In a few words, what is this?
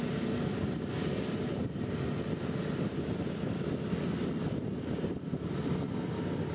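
bus horn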